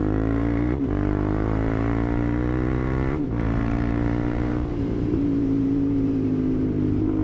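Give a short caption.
The single-cylinder engine of a 2017 KTM Duke 390 runs loud and open through an exhaust with the catalytic converter and baffles removed. It accelerates away from a roundabout.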